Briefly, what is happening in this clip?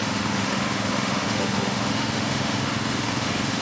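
A small engine running steadily, with a hum and a hiss.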